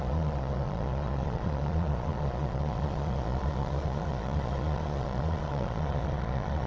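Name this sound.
diesel locomotive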